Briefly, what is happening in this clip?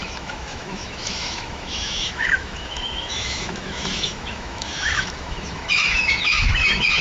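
Tiny lion cubs mewing with high, falling calls among bird calls in the bush, with a few low rumbles.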